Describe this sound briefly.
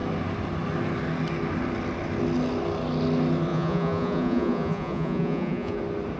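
Powerboat engine running at high speed, a steady deep note with a rushing hiss of spray and wake over it.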